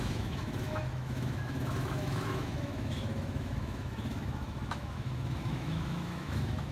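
Steady low hum of a motor vehicle engine running nearby, with light rubbing and a few small clicks from a soapy sponge being scrubbed over a scooter's plastic body panels.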